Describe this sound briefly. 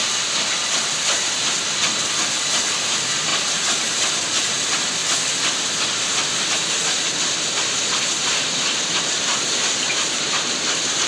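Southern Pacific 4449, a GS-4 4-8-4 steam locomotive, hissing steam steadily as it pulls slowly out.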